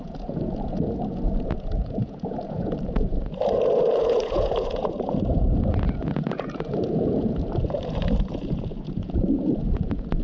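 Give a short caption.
Muffled underwater sound of a snorkeler's reef, heard below the surface.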